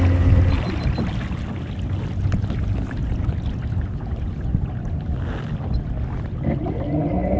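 Bixpy Jet electric kayak motor humming steadily at top speed, cutting off about half a second in. Water rushes and laps along the kayak hull after it, and near the end the motor starts again with a higher hum of several tones as it is set to go in reverse.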